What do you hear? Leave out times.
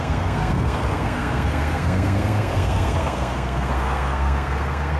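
Motorway traffic passing.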